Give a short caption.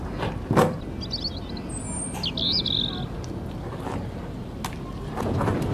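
Small wire whisk stirring thick cake batter in a glass bowl, with scattered clinks and scrapes against the glass.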